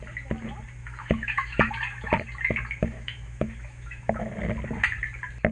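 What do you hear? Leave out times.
Water sloshing and gurgling around a camera held under the surface, with many short clicks and knocks over a steady low hum.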